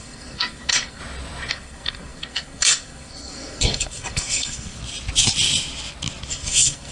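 Small sharp metallic clicks as a key and a brass lock plug are handled, the loudest near three seconds in. Then rustling and bumps from about four seconds as the camera is handled and moved.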